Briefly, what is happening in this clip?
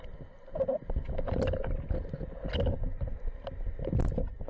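Underwater sound picked up by a diver's camera while swimming with a speargun: water rushing and rumbling over the housing, with irregular clicks and knocks from the gear being handled.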